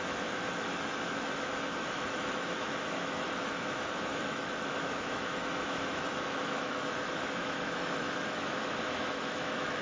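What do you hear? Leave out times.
Steady machinery noise of an automated paint line's dip-tank hall: an even, unchanging hum with a few steady tones over it.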